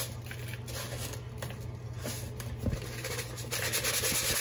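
Hand tossing biscuit dough pieces in brown sugar and cinnamon in a mixing bowl: a soft gritty rubbing and rustling of the sugar. It gets louder and busier near the end as the bowl is shaken, with a single bump just before the end.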